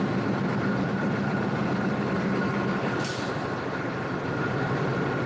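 Diesel locomotive running as it rolls slowly past, a steady engine hum. About three seconds in, a short burst of hissing air.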